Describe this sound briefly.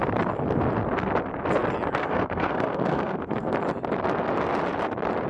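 Wind buffeting the microphone in a constant rough rush with many quick gusts.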